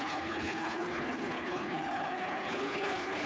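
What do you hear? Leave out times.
Several lightning sprint car engines running hard together around a dirt oval, a steady high-revving drone whose pitches rise and fall as the cars lap.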